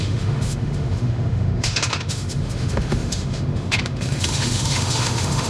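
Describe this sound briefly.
Engine coolant pouring and splattering out of the N14 Cummins block's heater-element port as the block heater is unbolted.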